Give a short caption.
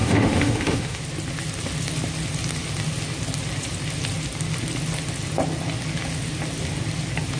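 Chopped garlic sizzling in hot olive oil in a wok, stirred with a wooden spatula.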